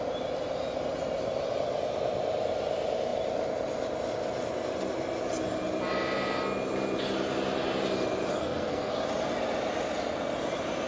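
Radio-controlled construction models (wheel loader and trucks) running, with a steady mechanical whine from their drive motors and gears. About six seconds in, a short spell of higher-pitched tones joins it.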